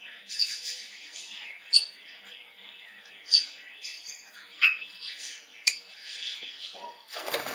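Red-rumped parrots chirping and chattering softly, with four sharp short calls standing out over the chatter and a louder noisy burst near the end.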